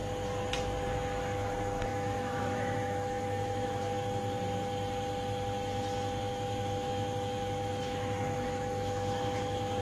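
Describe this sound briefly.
Two steady pure tones held together over a low hum.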